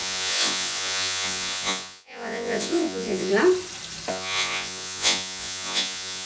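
Sliced onions, green chillies and curry leaves sizzling in hot oil in a stainless steel pressure cooker while a metal slotted spatula stirs them, scraping and clicking against the pan. The sizzle cuts out briefly near the middle.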